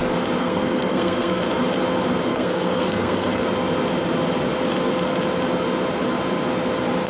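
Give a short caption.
TIG welding arc on metal tubing: a steady hiss with a thin high hum and a few faint ticks.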